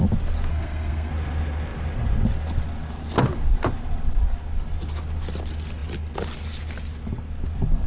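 A vehicle door being opened and someone climbing in: sharp clicks and knocks from the latch and door, the loudest two close together about three and a half seconds in and lighter knocks later, over a steady low rumble.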